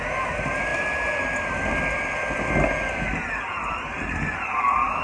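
Electric hand mixer running, its beaters churning thick chocolate chip cookie dough in a glass bowl. The motor's whine dips and recovers a few times as the beaters meet the dough.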